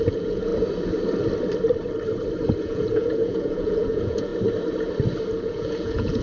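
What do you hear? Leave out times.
Underwater swimming-pool sound picked up by a submerged camera: a steady hum over a muffled wash of water noise, with a few dull thumps.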